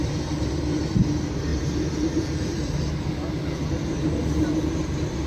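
A long freight train's wagons rolling past on the rails: a steady rumble, with one sharp knock about half a second in.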